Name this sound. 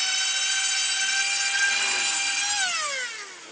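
sander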